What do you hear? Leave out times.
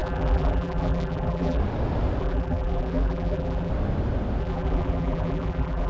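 Car on the move: steady engine and road noise, heaviest at the low end, with no sharp events.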